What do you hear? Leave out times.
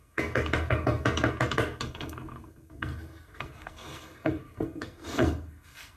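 A utensil stirring and fluffing cooked rice with peas in a pan, scraping and knocking against the pan in scattered strokes.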